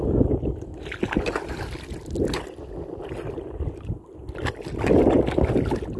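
A hooked pike eel thrashing and splashing at the water's surface beside a boat, in irregular splashes with short knocks, loudest about five seconds in.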